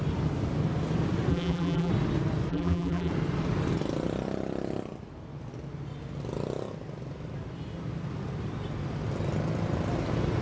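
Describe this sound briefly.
Steady road-traffic noise from motorcycles and cars queued at a closed railway level crossing, their engines running.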